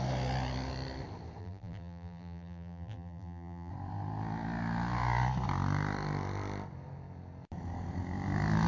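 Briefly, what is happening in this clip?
Sport quad-bike (ATV) engines racing on a track, revving up and dropping back again and again as the quads accelerate and brake through the corners.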